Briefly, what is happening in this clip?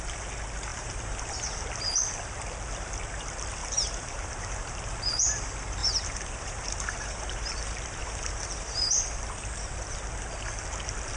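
Calm outdoor ambience: a steady low rumble under a faint hiss.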